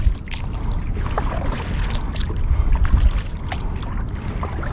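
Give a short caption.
Water lapping and splashing against a Field & Stream Eagle Talon 12 kayak's hull, with scattered small clicks and knocks.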